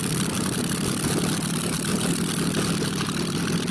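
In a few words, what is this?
dragster engine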